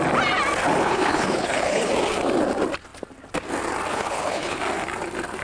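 Skateboard wheels rolling over pavement, a steady rush of noise that drops out for about half a second around three seconds in and then resumes.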